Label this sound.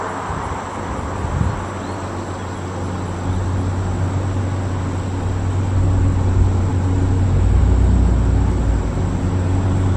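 room tone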